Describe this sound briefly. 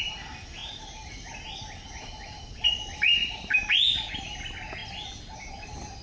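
Birds chirping.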